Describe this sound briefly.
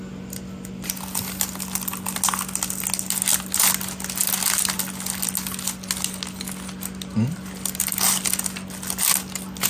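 Crispy fried chicken being torn apart by hand on a paper wrapper: irregular crackling and crunching of the breading and crinkling of the paper, over a steady low hum.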